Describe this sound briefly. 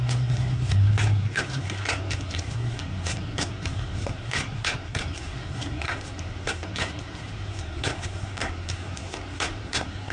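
A deck of tarot cards being hand-shuffled.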